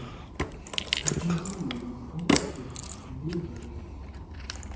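Motorcycle key ring jangling, with a few sharp clicks as the key works the fuel-tank cap lock and is then pushed into the ignition switch. The loudest click comes about two and a half seconds in.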